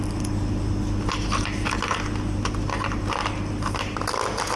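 Small metal screwdriver bits and sockets clicking against each other and the plastic tool case as they are handled: scattered sharp clicks, bunching together near the end, over a steady low hum.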